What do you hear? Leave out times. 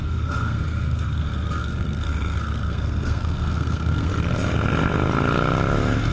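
Motorcycle engines running with a steady rumble.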